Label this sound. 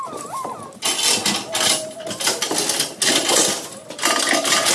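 chain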